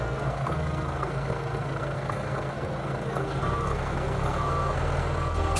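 Heavy vehicle engine running steadily, with a few short high beeps in the second half, like a truck's reversing alarm.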